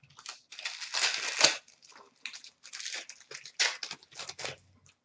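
Trading cards and their packaging handled and sorted by hand: a run of rustling, crinkling noises, loudest about half a second in and again around three and a half seconds in.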